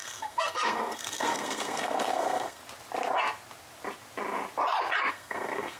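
Four-week-old puppies growling and barking at each other in play: a string of short, high calls, one of them held for about a second.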